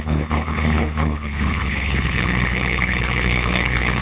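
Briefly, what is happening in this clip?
DLE 30cc single-cylinder two-stroke gas engine of an RC Slipstream DHC-2 Beaver, running steadily at flying throttle, heard close from a camera on the airframe.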